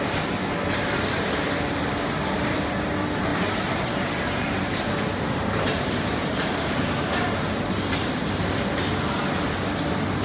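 Ice cream extrusion line running: a steady machine hum, broken every second or two by short hisses of compressed air as the pneumatic cylinders and valves cycle.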